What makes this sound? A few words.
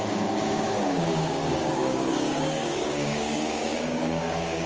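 speedway motorcycle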